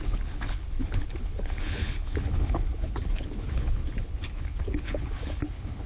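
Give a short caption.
Low wind rumble on the microphone and water washing against the jet ski's hull, with scattered small clicks and knocks from a spinning reel and rod being handled.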